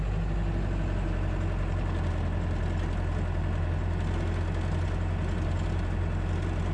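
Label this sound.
track loader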